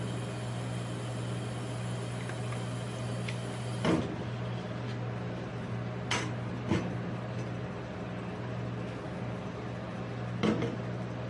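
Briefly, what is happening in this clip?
Steady low hum of a rolled-ice-cream cold plate's refrigeration unit, with scattered knocks and clicks from a drink can being handled on the steel plate.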